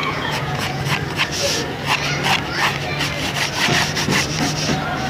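Quick short strokes of a drawing tool scratching on paper as water is sketched in, with a faint steady low hum underneath.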